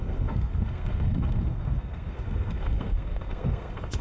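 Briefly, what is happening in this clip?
Wind buffeting a helmet-mounted camera's microphone on a fast mountain bike descent, over tyres rolling on dirt and rock with scattered clicks and rattles from the bike.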